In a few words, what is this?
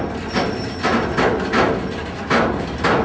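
freight wagon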